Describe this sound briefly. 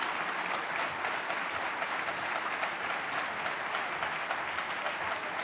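Large audience applauding steadily, a dense even clapping that holds at one level.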